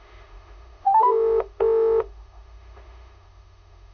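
British telephone ringing tone heard down the line: a quick rising three-note blip as the call connects, then one double ring, two short buzzes with a brief gap between them.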